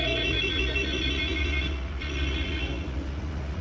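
A phone ringtone with a high, warbling trill rings for about two seconds, pauses briefly, then rings again for under a second. A low steady rumble runs underneath.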